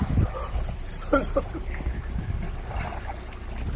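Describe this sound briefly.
Water splashing as a person gets up from lying in a shallow, rocky river and wades through it, over the steady trickle of the stream. A few separate splashes stand out.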